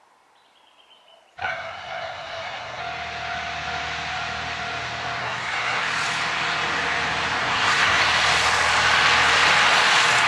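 A two-car diesel railcar of the Hitachinaka Kaihin Railway running past along the line: a low engine hum and rumble of wheels on rails, with a steady whine, starting abruptly under two seconds in and growing steadily louder toward the end.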